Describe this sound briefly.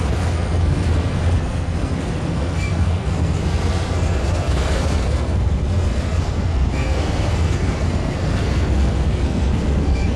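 Several diesel freight locomotives working under load as the train slowly picks up speed, a steady deep engine rumble close by, mixed with the noise of wheels rolling on the rails.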